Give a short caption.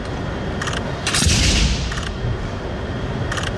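Thin, flexible competition broadsword blade snapping and rattling as it is whipped through cuts.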